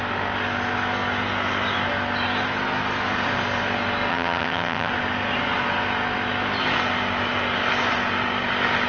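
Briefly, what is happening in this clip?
A steady background hum of several fixed low tones under a faint even hiss, unchanging throughout.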